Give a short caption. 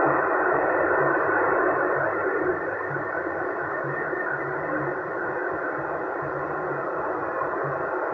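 A Yaesu HF transceiver's loudspeaker giving a steady rush of 27 MHz band noise, squeezed into a narrow voice band.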